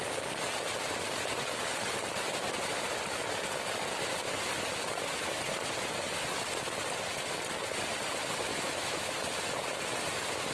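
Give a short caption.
Heavy rain falling steadily on a shelter roofed with grass and leaves, a dense even hiss with scattered drops ticking close by.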